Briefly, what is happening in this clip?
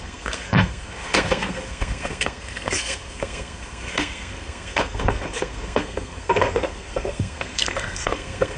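Scattered light clicks and knocks of a hard plastic cat flap and its frame being handled while a cat noses at it and pushes through.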